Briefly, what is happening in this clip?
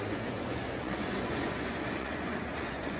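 A snowplow vehicle's engine running while its front V-plow scrapes and pushes packed snow and ice along the road, a steady rough scraping rattle.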